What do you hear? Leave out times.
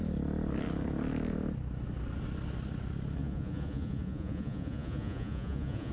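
Husqvarna FC350's single-cylinder four-stroke engine heard from on board, revving up and down with the throttle as it is ridden.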